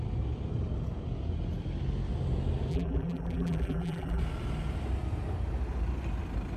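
Road traffic: a steady low rumble of a motor vehicle engine running close by, with the noise of passing traffic.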